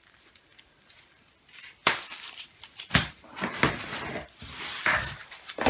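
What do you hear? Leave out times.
Cardboard box and shrink-wrapped firework packs being handled.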